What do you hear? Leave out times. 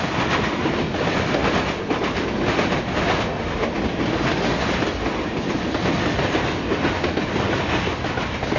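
Norfolk Southern freight cars rolling past close by: a steady, loud rumble of steel wheels on rail, with frequent wheel clicks.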